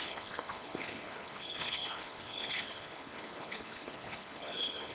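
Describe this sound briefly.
A steady, high-pitched insect chorus trilling throughout, with short falling chirps coming and going over it and a few soft clicks.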